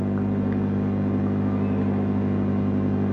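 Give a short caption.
Steady low electrical hum, a few low pitched tones held unchanged throughout.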